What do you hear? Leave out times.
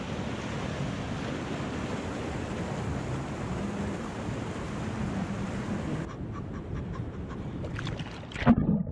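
Rushing stream water, a steady even roar.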